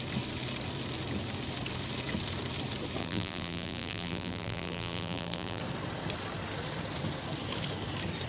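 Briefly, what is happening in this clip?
Heavy rain falling on a moving car's roof and windscreen, heard from inside the cabin as a steady wash of noise along with tyre noise on the wet road.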